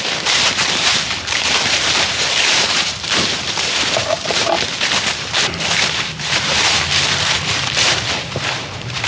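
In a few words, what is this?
footsteps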